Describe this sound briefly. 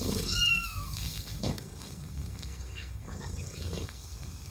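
A cat purring faintly and steadily.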